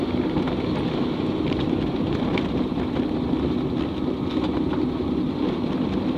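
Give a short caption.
Inside a moving vehicle's cabin: the engine running and the tyres rumbling steadily over a rough, unpaved dirt road, with a few sharp knocks from the bumpy surface.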